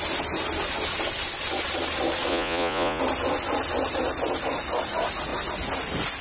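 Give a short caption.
High-pressure washer jet spraying water against a truck's metal fuel tank and chassis: a steady hiss without a break.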